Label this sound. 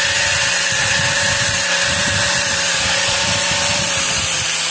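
angle grinder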